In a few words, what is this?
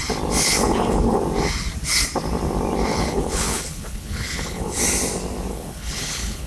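cat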